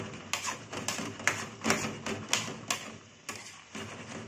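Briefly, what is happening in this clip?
A metal spatula scraping and clinking against a karahi pan as mutton in thick gravy is stirred: a run of short, uneven knocks and scrapes.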